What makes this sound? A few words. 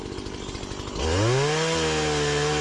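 chainsaw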